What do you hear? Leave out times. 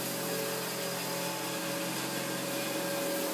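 Two upright vacuum cleaners, a 1984 Hoover U7008 and a 2001 Panasonic Icon, switched on together with a click.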